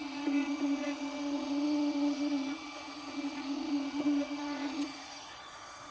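Handheld trim router running at high speed, a steady high whine as its bearing-guided trim bit shaves the edges of tight slots in the wooden form pieces so they will slot together. The whine gets louder as the bit bites, dips in pitch for an instant a few times, and the motor stops briefly twice, the second time for about a second near the end.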